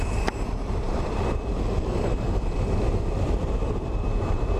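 Steady, loud drone of a small propeller plane's engine and rushing air heard inside the cabin, with a faint steady whine and one sharp click about half a second in.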